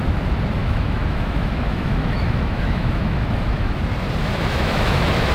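Niagara Falls thundering: a steady, loud roar of falling water, with wind buffeting the microphone. It grows a little louder and hissier about four and a half seconds in.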